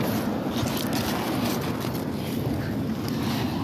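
Steady low rumble of wind on the microphone, with a few faint clicks about one and two seconds in.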